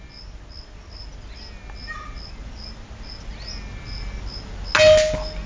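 A single PCP air-rifle shot about four and a half seconds in: a sharp crack followed by a short metallic ring. An insect chirps rhythmically, about twice a second, throughout.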